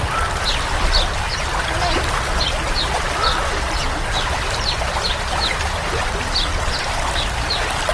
Strzelecka, Gorzów Wielkopolski, Polska - Park of roses.
Kłodawka river in the so-called park of roses.